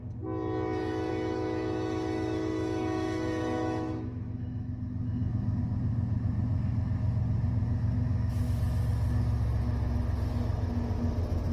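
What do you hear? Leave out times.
A CSX freight diesel locomotive's air horn sounds a multi-note chord.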